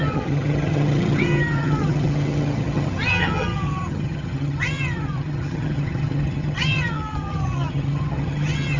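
A cat meowing over and over: about six long calls, each falling in pitch, over a steady low rumble.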